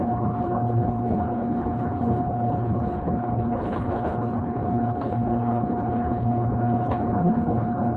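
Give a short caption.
Steady interior noise of a Tobu Urban Park Line commuter train carriage: a constant low hum under a steady high tone, with a few light knocks and rattles.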